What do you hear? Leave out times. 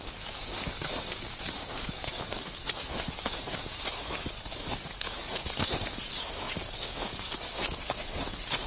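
A dense, steady high-pitched chorus of insects in dry prairie grass.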